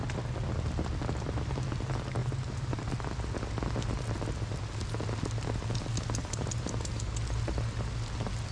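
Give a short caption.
Steady heavy rain falling, a dense patter of drops over a constant low rumble.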